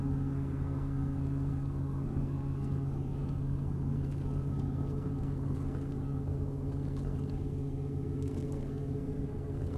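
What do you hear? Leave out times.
A steady low mechanical hum with several held tones, like an engine running at constant speed, unchanging throughout.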